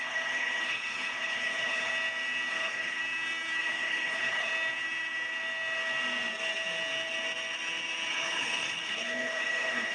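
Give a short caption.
A router motor on a CNC router table runs with a steady high whine while it cuts clear plexiglass. Under it.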